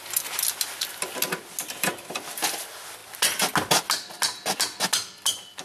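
3/8-inch hand ratchet clicking in short, irregular runs as it loosens a 12 mm rear brake caliper bolt, with a few metal-on-metal clinks.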